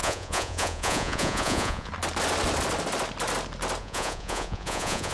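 Sustained small-arms fire: many rapid shots in close succession, typical of automatic rifle and machine-gun fire, with a steady low hum underneath.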